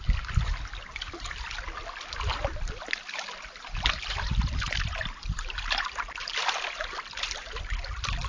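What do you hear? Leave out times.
Small wind-driven waves lapping and splashing irregularly against shoreline rocks, with gusts of wind buffeting the microphone.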